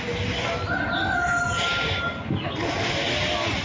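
A rooster crows once, starting about a second in and holding for over a second. Near the middle there is a scratchy scrape and a single knock.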